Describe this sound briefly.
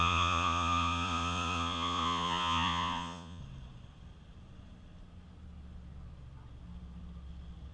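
A drag car doing a burnout.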